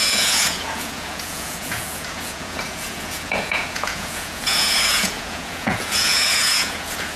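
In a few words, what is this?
hand plane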